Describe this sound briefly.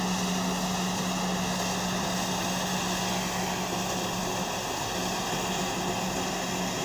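Rice combine harvester's diesel engine and threshing machinery running steadily under load.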